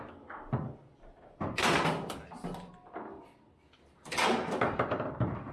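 Table-football (foosball) play: sharp knocks and bangs of the hard ball against the figures and table walls and of the steel rods being slammed, with the loudest bangs about two seconds in and again about four and a half seconds in.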